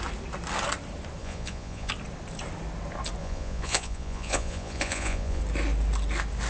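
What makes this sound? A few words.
chewing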